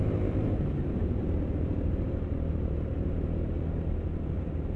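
Engine of a moving vehicle droning steadily, heard from inside the cab. Its pitch drops slightly about a second in, as if easing off the throttle.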